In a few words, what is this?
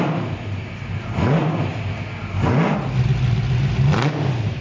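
car engine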